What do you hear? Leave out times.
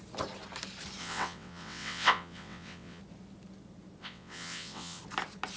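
Sheets of paper sliding and rustling against each other and a clipboard as they are shuffled by hand into a stack.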